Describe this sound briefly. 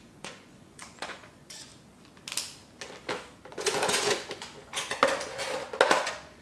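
Fishing tackle and plastic packaging handled on a concrete floor.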